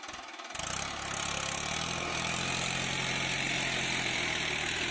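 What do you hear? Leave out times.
Mahindra Arjun 555 DI tractor's four-cylinder diesel engine running steadily under load while pulling a mouldboard plough.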